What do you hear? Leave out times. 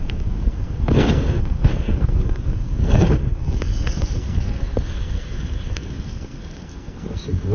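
Wind buffeting the microphone as a steady low rumble.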